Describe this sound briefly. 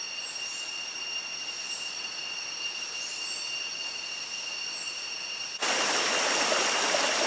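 Tropical rainforest cicadas droning steadily at several high pitches.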